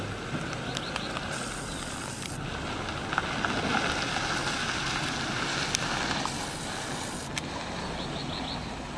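Street ambience: the steady hum of city traffic, with a couple of brief swells of hiss.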